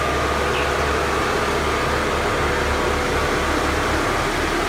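Diesel engine of an XCMG XS123 single-drum road roller running steadily as the machine rolls over a dirt road: a constant low drone under a hiss.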